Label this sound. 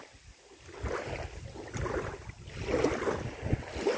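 wind and waves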